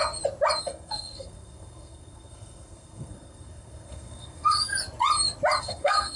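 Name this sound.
dog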